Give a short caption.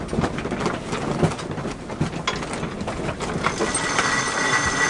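Sailboat sheet winch ratcheting as the sheet is hauled in during a tack.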